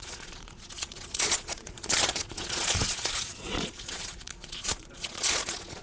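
Foil trading-card pack wrapper being torn open and crinkled by hand: irregular crackling rustles, with the loudest crinkle near the end.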